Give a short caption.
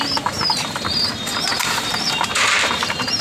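A flock of domestic pigeons pecking grain off a hard floor: a steady patter of quick beak taps and scuffling feet, with a few louder brief rustles of feathers and wings.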